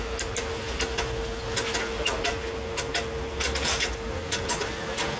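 A small hammer taps a punch against the steel rim of a rewound car air-conditioning compressor magnetic clutch coil housing. The taps are light, quick and irregular, about three or four a second, with one harder blow near the end.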